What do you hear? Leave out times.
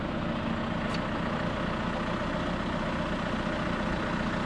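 John Deere loader tractor's diesel engine running steadily while the front loader works a shear grab into the silage face, with a few faint ticks over it.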